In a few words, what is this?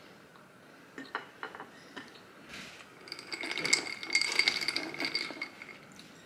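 drinking glass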